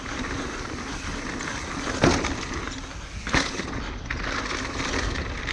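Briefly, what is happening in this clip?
Norco Range full-suspension enduro mountain bike descending a dirt trail at speed: knobby tyres rolling over dirt and rocks.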